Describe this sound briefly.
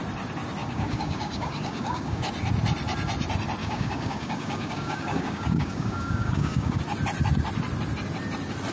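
A dog panting fast and steadily.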